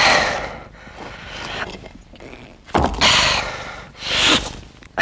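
A man's heavy, straining breathing: loud gasping breaths and sighing exhales, about four of them with pauses between, the breath of someone exerting himself hard.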